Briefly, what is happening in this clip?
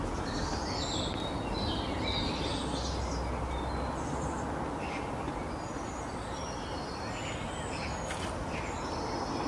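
Wild birds chirping on and off over a steady outdoor background hiss.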